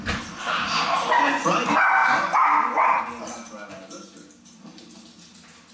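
Small dog barking several times in quick succession, the loudest barks coming between about one and three seconds in, then quieting down.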